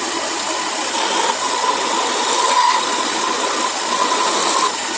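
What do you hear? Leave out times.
Wood lathe running with a steady motor hum.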